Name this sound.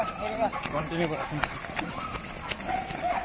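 footsteps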